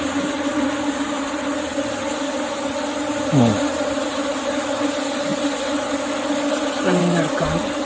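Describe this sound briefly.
A mass of honeybees buzzing in a steady, low hum.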